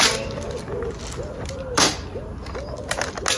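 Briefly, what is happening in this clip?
BB gun firing single shots.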